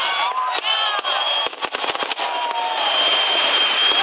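Aerial fireworks going off in rapid, irregular bangs and crackles, with a crowd shouting and cheering over them. A high, steady whistle sounds near the end.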